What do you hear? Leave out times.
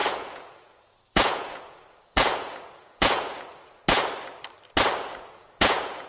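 Custom Glock 17 Gen 3 9mm pistol firing a magazine at a steady pace.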